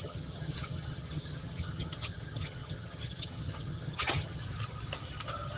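A steady, high-pitched insect trill, with scattered faint clicks and one sharper click a little past the middle.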